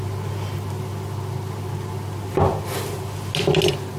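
A chef's knife pressed down through a frozen log of sablé dough, the blade knocking sharply onto a plastic cutting board about two and a half seconds in. Near the end there is a brief clatter of a few quick knocks.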